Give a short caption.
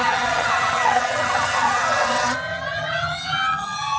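Several fire engine and ambulance sirens sounding together, their wails and yelps rising and falling over one another as the convoy moves slowly along the street.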